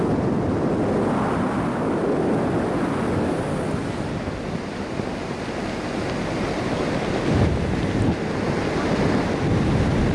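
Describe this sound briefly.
Wind rushing over the microphone of a parachutist's helmet camera during descent under an open canopy: a continuous rushing noise that swells and eases.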